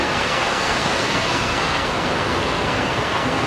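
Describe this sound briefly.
Heavy rain falling in a steady, unbroken downpour during a severe thunderstorm, with no thunderclaps.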